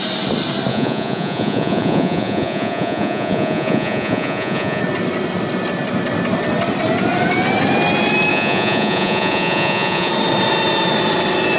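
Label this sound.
tank engine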